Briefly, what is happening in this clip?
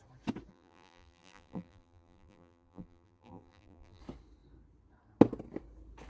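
A fabric grow bag of potato soil and straw being tipped and shaken out into a plastic tub: rustling and irregular soft knocks.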